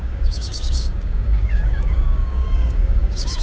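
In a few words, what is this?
cat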